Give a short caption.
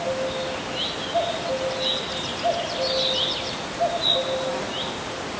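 Birds singing in a forest.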